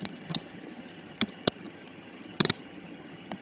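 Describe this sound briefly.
A tabby cat nuzzling and rubbing against a phone.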